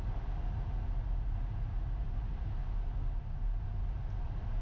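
ACE Forma DI 550 tractor's Kirloskar diesel engine running steadily on the move, a continuous sound with most of its weight low in pitch.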